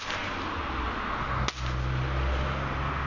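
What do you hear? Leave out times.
Small category 1 ground fireworks going off.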